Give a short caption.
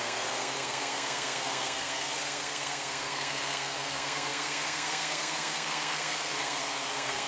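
The video blimp's propeller motors running steadily, heard from on board the blimp, over a steady hiss. Their pitch dips and rises again several times as the throttle changes.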